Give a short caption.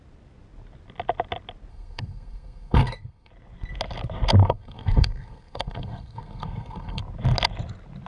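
Speargun shot underwater, heard through the camera housing: a short rattle.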